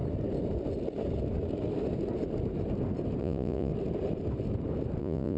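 Skateboard wheels rolling fast over rough asphalt, making a steady, loud rumble.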